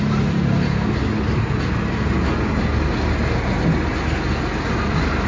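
Steady low mechanical rumble of running workshop machinery, with a single short knock about three and a half seconds in.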